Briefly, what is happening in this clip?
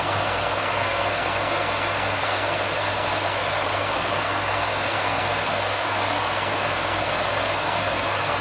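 Miele canister vacuum cleaner running steadily: an even rush of motor and airflow noise with a steady whine in it.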